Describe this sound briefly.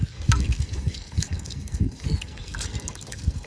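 Water splashing and trickling as a handful of small river prawns are rinsed by hand.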